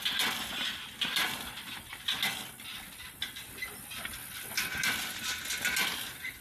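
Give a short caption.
Horse-drawn, ground-driven hay rake rolling over a field, its gears and tines rattling and clanking with irregular sharp metallic clicks and knocks.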